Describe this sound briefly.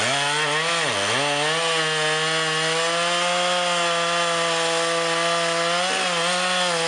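Husqvarna 357XP two-stroke chainsaw running quietly.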